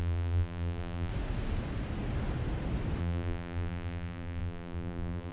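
Surf breaking and washing up a pebble beach, with steady wind rumble on the microphone.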